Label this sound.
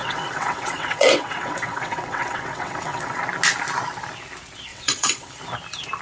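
cooking pot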